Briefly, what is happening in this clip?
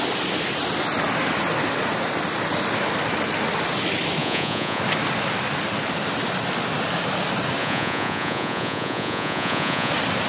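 Creek water rushing and splashing as it cascades in whitewater over boulders, a steady even rush.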